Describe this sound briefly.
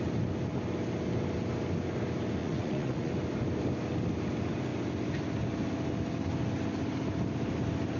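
Engine of a motorized outrigger fishing boat (bangka) running steadily under way, a constant drone with water and wind noise beneath it.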